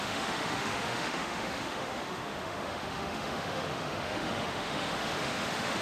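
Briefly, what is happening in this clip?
Small ocean surf breaking and foaming in the shallows, a steady rush of water.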